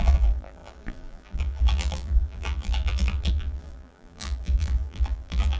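Typing on a computer keyboard: irregular runs of keystrokes with a couple of short pauses, as a line of text is typed and corrected.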